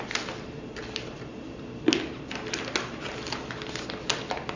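Crinkling and clicking of a foil-lined snack pouch of dried fruit and nuts being handled, with soft crunches of nuts being chewed; one louder click about two seconds in.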